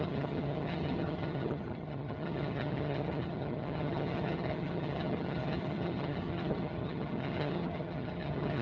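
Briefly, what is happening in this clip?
A train running on the rails, heard from a carriage window: a steady rumble with wheel clatter.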